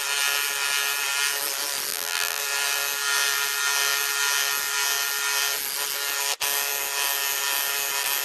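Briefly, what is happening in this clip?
Makita 18V brushless subcompact 3/8-inch impact wrench driving a wood auger bit into a tree trunk, running under load on high.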